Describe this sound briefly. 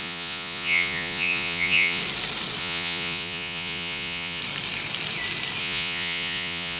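Chicken tikka skewers sizzling steadily in oil and butter on a hot ridged grill pan.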